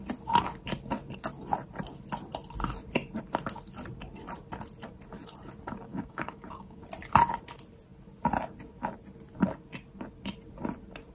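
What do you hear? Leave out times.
Close-up chewing and biting of a lump of chalk coated in clay paste: many short crisp crunches with wet chewing between them.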